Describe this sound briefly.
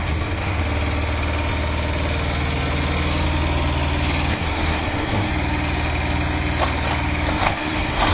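Yanmar mini excavator's small diesel engine running steadily while it digs.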